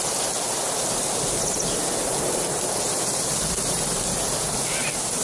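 Steady hiss of outdoor background noise, with a faint, brief high-pitched sound about a second in.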